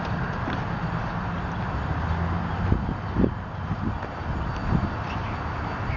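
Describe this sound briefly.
GE ES44DC diesel-electric locomotive's twelve-cylinder GEVO engine running steadily while the locomotive stands, with a faint high ringing tone over the rumble.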